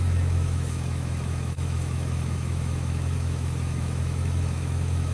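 2006 Chevy Silverado's 5.3L V8 idling steadily while the truck's transmission fluid is checked.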